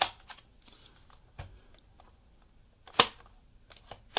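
Plastic clicks and snaps as the hinged cassette-compartment lid and front flap of a combination 35mm film camera and cassette player are pushed shut. There are three sharp clicks, the loudest about three seconds in, with a few lighter clicks and a dull knock between them.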